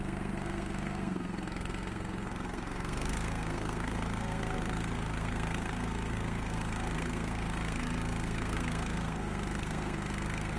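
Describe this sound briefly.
AMZhK-8 mini tractor's engine running under load as it pulls a single-bottom plough up a steep slope in high gear.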